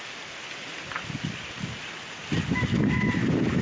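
Outdoor rural ambience: a faint steady hiss, then from about two and a half seconds in a louder, uneven rustling rumble, with a brief thin chirp-like tone just before three seconds.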